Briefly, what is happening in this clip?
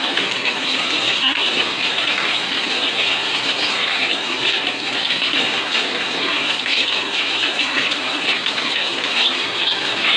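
Steady rain falling on and around a wire birdcage: a continuous hiss that starts abruptly, dotted with many short, sharp high ticks and chirps, partly from the caged greater green leafbird.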